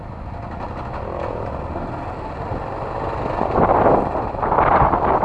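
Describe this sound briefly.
Motorcycle riding at low speed, its engine running under a steady rumble, heard through a helmet-mounted microphone.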